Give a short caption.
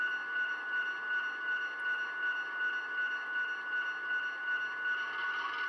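Sound decoder of a Rapido Trains model FP9A diesel locomotive, playing through the model's own small speaker.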